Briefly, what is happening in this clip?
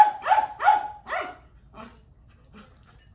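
A Shetland sheepdog barking.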